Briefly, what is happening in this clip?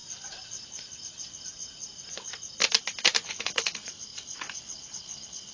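A steady chorus of night insects, a fast even trill.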